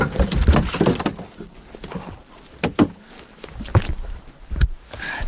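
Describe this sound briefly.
Irregular cracking, crunching and thuds of an RV trailer's roof and wall panels being pulled apart and broken up by hand.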